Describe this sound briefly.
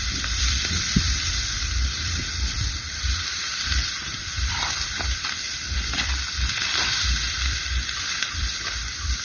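Zucchini and eggplant slices sizzling steadily on a hot steel griddle plate over a wood fire.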